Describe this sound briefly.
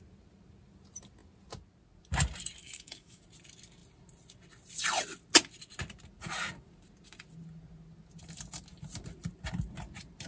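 Scissors blade scraping and clicking against the edge of a thin fibreboard pegboard in many short strokes.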